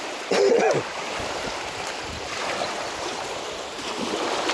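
Small waves lapping and washing over a sandy, stony shoreline, a steady wash of water. A short loud sound breaks in about half a second in.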